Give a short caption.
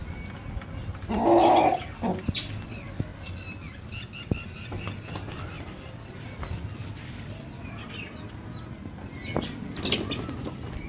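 Desi hens clucking and chicks cheeping, in scattered short calls.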